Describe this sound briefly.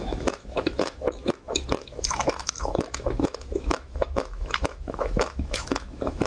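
Close-miked eating sounds: teeth cracking the thin chocolate shell of an ice cream bar and chewing it, with many crisp crunches close together.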